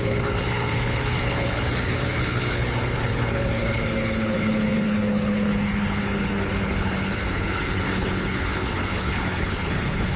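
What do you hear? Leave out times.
Riding noise from a Conway EMC 529 electric mountain bike on a mounted action camera: steady rumble and rush with a humming drone.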